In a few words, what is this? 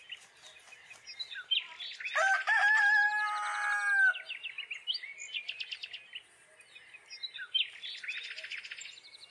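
chickens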